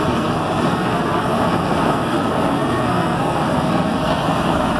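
Fendt 930 Vario tractor's six-cylinder diesel engine idling steadily.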